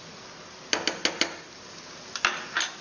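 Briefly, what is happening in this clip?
A metal spoon clinking and scraping against a bowl and cooking pan as ghee is spooned onto mashed potato: a few single clicks.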